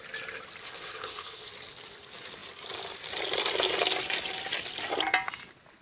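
Water poured from a plastic bottle into a hot aluminium pan over a wood fire, splashing and hissing on the hot metal, loudest near the middle. The pour stops about five and a half seconds in, leaving a few faint ticks.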